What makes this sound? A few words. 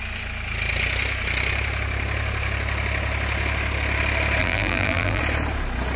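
tractor engine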